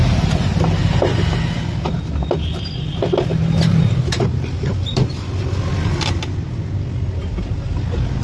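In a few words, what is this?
wrench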